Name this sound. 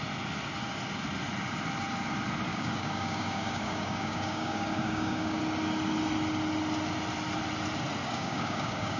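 tractor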